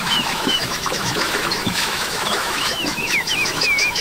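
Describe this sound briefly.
Several birds calling at once: short chirps and whistles throughout.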